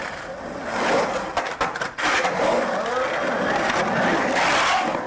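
Skateboard wheels rolling loudly over the concrete of an empty pool, with a few sharp clacks of the board about two seconds in.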